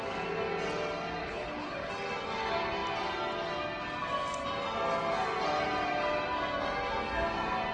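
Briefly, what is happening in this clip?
Change ringing on the church bells of Manchester Cathedral's tower: a continuous, overlapping stream of bell strokes in changing order.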